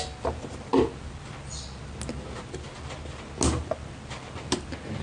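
A few short, sharp plastic clicks and taps, spaced irregularly, as the plastic gear-end parts of a Lexmark MS310/MS510 drum unit are handled and worked with a screwdriver; the loudest clicks come near the start and about a second in.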